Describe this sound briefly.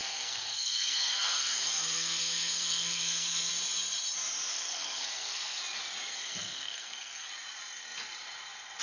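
Handheld electric cutter with a cutting disc running and slicing through a ceramic floor tile: a loud, steady whine with gritty cutting noise.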